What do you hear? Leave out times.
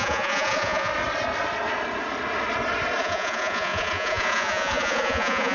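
Kingtech K102 model jet turbine of a radio-controlled Mirage 2000 running at flight power as the jet flies past.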